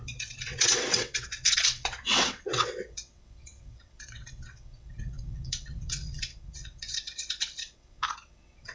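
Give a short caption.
Small clicks, taps and brief scrapes of metal and plastic parts being handled while the ignition coil is fitted beside a chainsaw's flywheel magnet.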